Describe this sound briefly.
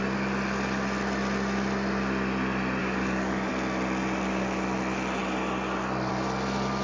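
Flymo hover mower's Tecumseh two-stroke engine running steadily at speed.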